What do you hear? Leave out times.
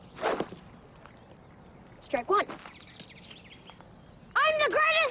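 A child's voice calling out loudly in a long, wavering tone over faint outdoor background, with two brief fainter sounds earlier on.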